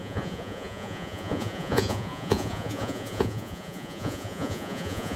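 Butcher's cleaver chopping goat meat on a wooden log chopping block: four sharp knocks at uneven intervals, over a steady background rumble.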